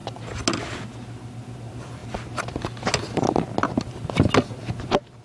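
Handling noise from an iPad held in the hands: fingers rubbing and tapping on the tablet close to its microphone, with scattered small clicks and a sharp click about four and a half seconds in.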